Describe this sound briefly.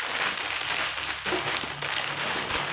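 Plastic snack packets and their plastic outer wrapping crinkling and rustling as a strip of joined packets is pulled out and handled, ending in a thump.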